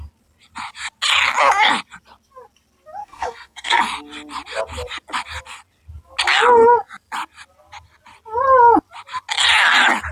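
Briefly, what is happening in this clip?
Week-old puppies whimpering and squealing in short, mostly falling cries.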